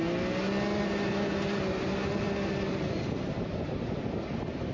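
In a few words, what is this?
UTV engine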